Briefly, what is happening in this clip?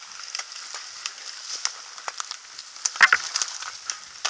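Leaf litter and twigs crackling and snapping underfoot in woodland undergrowth.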